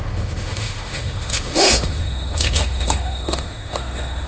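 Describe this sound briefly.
Eating sounds: fingers mixing rice and curry on a steel plate, and chewing.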